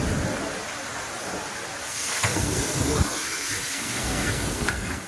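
Char kuey teow sizzling in a large wok as it is stir-fried: a steady hiss that comes up about halfway through.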